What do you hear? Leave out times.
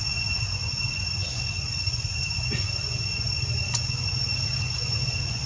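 Woodland ambience: a steady high insect drone of two unbroken, shrill tones, over a steady low rumble, with a few faint clicks scattered through.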